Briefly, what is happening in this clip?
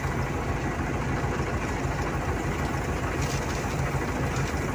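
Combine harvester running steadily while its unloading auger pours wheat into a trailer.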